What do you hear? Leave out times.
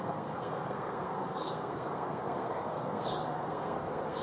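Outdoor ambience.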